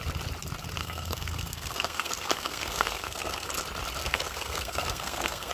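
Light drizzle pattering on the sea and the boat: a steady hiss of fine drops with many scattered ticks. A low rumble underneath fades out about one and a half seconds in.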